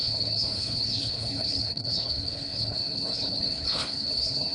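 An insect, cricket-like, trilling steadily at a high pitch, with a small dip in the trill every half second or so. A faint low hum runs underneath.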